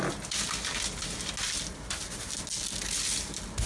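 Paper crinkling and rustling as a raw tuna steak is handled and turned over on it, with a dull thump near the end.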